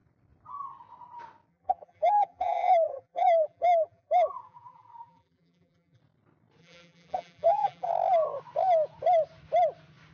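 Spotted dove calling: two bouts of quick repeated coos, each about two and a half seconds long, with a higher drawn-out note before, between and after them.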